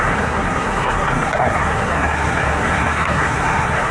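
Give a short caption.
Steady in-cabin road noise of a vehicle driving on a wet highway in heavy rain: engine hum under the hiss of tyres on water and rain on the glass.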